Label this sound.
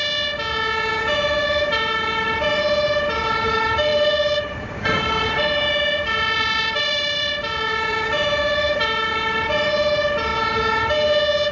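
police siren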